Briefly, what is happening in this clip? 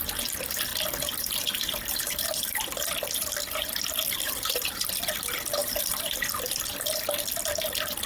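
Aquarium filter outflow running steadily, water trickling and splashing into the tank with many small drips.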